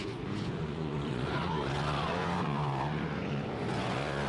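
Several pit bike engines revving together, their pitch rising and falling as they accelerate and ease off.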